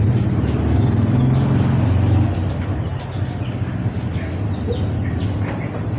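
A motor vehicle engine running steadily, louder for the first two and a half seconds and then easing off. Birds chirp several times in the second half.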